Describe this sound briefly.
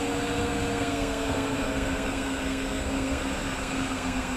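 Brushless motors and triblade propellers of a modded MJX Bugs 3 quadcopter in flight, recorded by its onboard camera.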